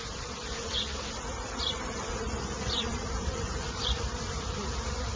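Many honey bees flying around busy hive entrances, a steady dense buzzing hum.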